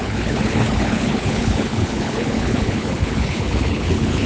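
Tractors driving past in a slow convoy, a steady engine drone under the even hiss of heavy rain.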